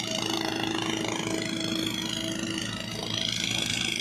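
JCB backhoe loader's diesel engine running under load as the digging arm lifts a full bucket of soil, with a steady whine over the engine sound and a pitch that rises and falls gently.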